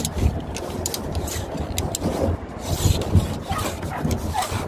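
Irregular scraping, rubbing and clicking as a measuring tape is run out, with low thumps mixed in.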